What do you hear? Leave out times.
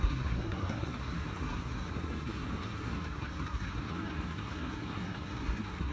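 Heavy diesel construction machinery running.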